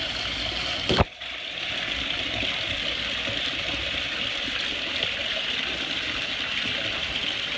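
Steady rushing of water, with a sharp click about a second in, after which the water sound briefly drops away before it resumes.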